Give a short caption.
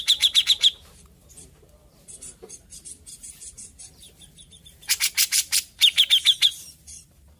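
Grey-cheeked bulbul (cucak jenggot) calling.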